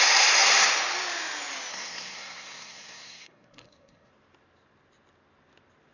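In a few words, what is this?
drill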